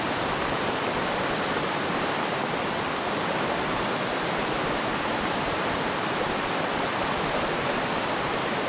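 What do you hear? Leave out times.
Fast rocky stream rushing over stones, a steady, even sound of flowing water.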